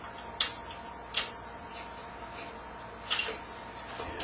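About four sharp metal clicks and ticks, spread out, as a graphics card's metal bracket and its screws are handled and set against the PC case's expansion-slot opening.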